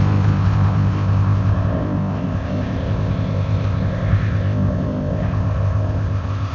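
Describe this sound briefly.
Gas-powered walk-behind lawn mower engine running steadily while mowing.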